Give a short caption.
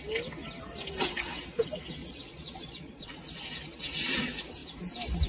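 Wild birds chirping and calling.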